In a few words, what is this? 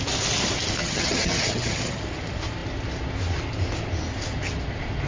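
room noise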